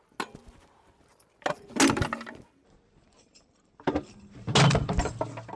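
Stunt scooter grinding a round metal rail and then crashing: a loud metallic clatter about one and a half seconds in, then a heavy crash about four seconds in as the rider slams onto the concrete and the scooter clatters and scrapes across the ground, with a last sharp clack near the end.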